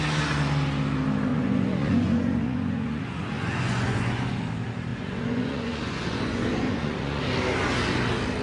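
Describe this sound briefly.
Jet airliner engines.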